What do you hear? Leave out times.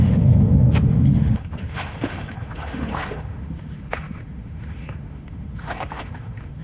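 Muddy water sloshing and splashing as hands pack mud around a bamboo basket trap set in a shallow, flowing channel.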